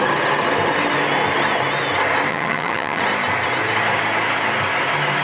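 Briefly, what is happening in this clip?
A 4-inch hole saw on a DeWalt 12-volt cordless drill, running forward and cutting steadily down into plywood: a loud, even whir of saw teeth chewing through wood over the drill motor.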